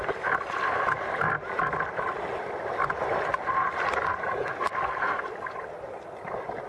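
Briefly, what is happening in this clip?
Sea kayak moving through choppy sea water: water sloshing and splashing against the hull.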